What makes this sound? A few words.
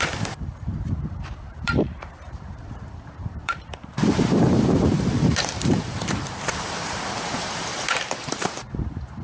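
softball bat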